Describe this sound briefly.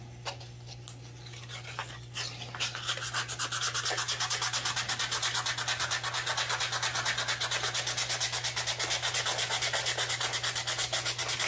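Pine puzzle pieces rubbed back and forth by hand on a flat sheet of 220-grit sandpaper, a fast scratchy rasping in quick strokes.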